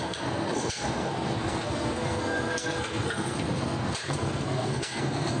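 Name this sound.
hammer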